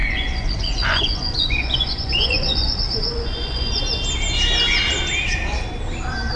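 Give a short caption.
Several birds chirping and calling at once, with quick repeated notes and short trills overlapping throughout.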